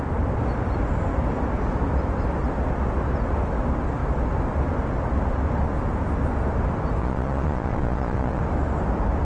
Lithuania, Vilnius, cityscape in green area
Vilnius district municipality, Lithuania, 6 November